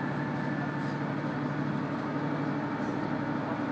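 KiHa 100 diesel railcar's engine running steadily, heard from inside the car, with a constant low hum over the train's running noise.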